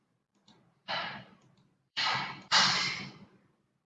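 Breathing close to the microphone: a short breath about a second in, then two longer, sigh-like breaths in quick succession a little after two seconds.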